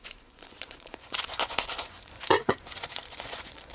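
Plastic bag crinkling and rustling in the hands as its knot is worked open, with a sharper crackle about two and a half seconds in.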